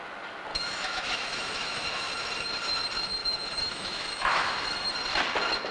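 Meat band saw running and cutting through a slab of meat: a steady high whine from the blade starts about half a second in, with two louder rasping surges as the blade bites deeper, and stops shortly before the end.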